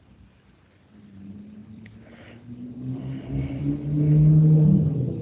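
An engine running, growing louder from about a second in and loudest near the end, its low hum stepping up and down in pitch.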